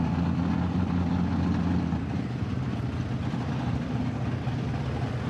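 Chevrolet pickup truck's engine idling steadily with a low, even note, easing slightly about one and a half seconds in, as it waits hooked to a pulling sled.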